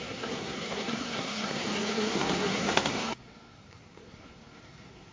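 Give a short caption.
Small engine of a 7.25-inch gauge diesel-outline miniature locomotive running as it approaches, growing steadily louder.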